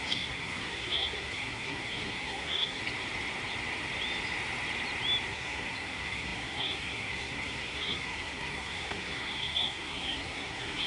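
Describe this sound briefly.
Wild birds calling in bushland.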